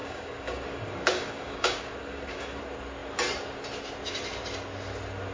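A utensil clinking against the pan or dishes while a crepe cooks: a few sharp clicks, the loudest about one and one and a half seconds in, over a steady hiss.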